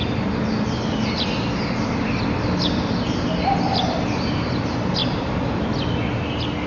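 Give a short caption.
Several birds chirping and singing in the trees, quick calls overlapping one another without a break, over a steady low hum.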